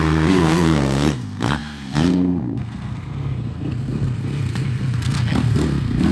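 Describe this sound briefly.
Honda CRF450RW four-stroke single-cylinder motocross engine revving hard and backing off over and over, its pitch climbing and dropping as the throttle is opened and closed through jumps and corners. The sound breaks off abruptly several times and starts again at a different pitch.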